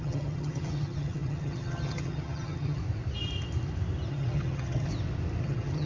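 Steady low rumble of background noise, with faint scattered clicks of an Indian star tortoise biting and chewing a piece of soft white food.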